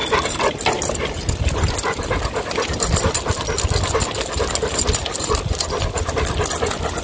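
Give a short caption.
Labrador retriever panting hard as it runs on a leash alongside a bicycle, over steady wind and tyre noise.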